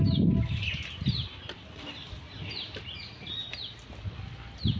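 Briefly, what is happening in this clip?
Water buffaloes close by making short low sounds.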